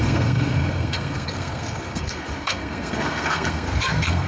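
Metal engine parts of a Honda CG125 being handled during reassembly: a sharp click about two and a half seconds in and another, louder one about four seconds in, over a low hum.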